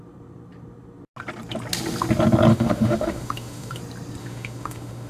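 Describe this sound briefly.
Mr. Coffee drip coffee maker.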